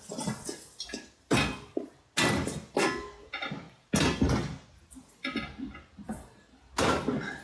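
A series of separate knocks, clunks and scrapes as a hand truck is set against a freestanding dishwasher and the dishwasher is tipped back onto it. There are about five, the loudest about two and a half seconds in.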